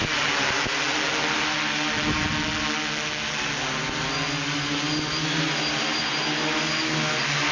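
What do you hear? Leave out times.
Quadcopter's electric motors and propellers buzzing loudly as it flies close by, the pitch of the buzz shifting slightly as it manoeuvres.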